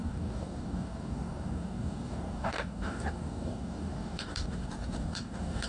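Small makeup items clicking and tapping as they are handled on a desk: one loud click about two and a half seconds in, then a quick run of about five sharp clicks over the next few seconds. A steady low hum runs underneath.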